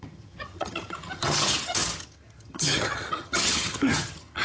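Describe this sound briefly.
Pet monkey handling and tossing a gift box and its packaging.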